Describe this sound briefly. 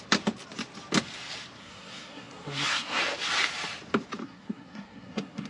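A flat screwdriver prying plastic clips out of a plastic underbody panel: a string of sharp clicks and snaps.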